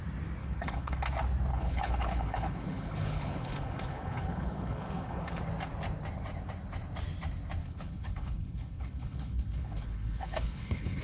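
Scattered light clicks and taps of plastic wiring connectors being handled and pushed home in a steering-wheel hub, over a steady low rumble.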